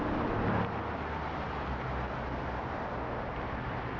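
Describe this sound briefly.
Jet airliner engines running on the airfield.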